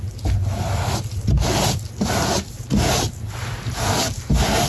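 Gloved hands wiping wet acrylic paint off onto paper towels: a quick series of soft, faint rubbing swishes, about two a second.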